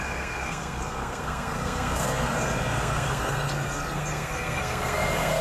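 A caged white-eye gives scattered short, high chirps over a steady low rumble of vehicle engine noise, which grows louder in the second half.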